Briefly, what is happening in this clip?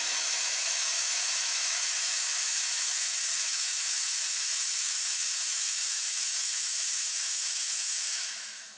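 Steam blasting out from beneath the stationary RSH 0-6-0 saddle tank locomotive NCB No.49 as a loud, steady hiss.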